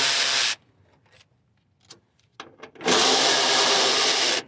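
Power ratchet running in two bursts, backing out two 10 mm bolts. The first burst lasts under a second and the second about a second and a half, starting three seconds in. A few light clicks of tool and metal come in between.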